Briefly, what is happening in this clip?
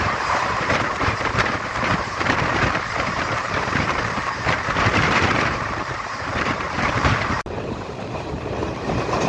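Steady running noise of a moving vehicle.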